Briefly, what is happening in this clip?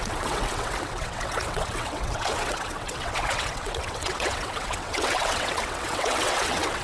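Aquarium water trickling and gurgling faintly.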